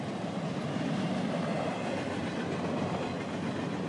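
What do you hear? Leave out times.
Florida East Coast Railway intermodal freight train's cars rolling past at speed, a steady loud rumble and clatter of steel wheels on the rails.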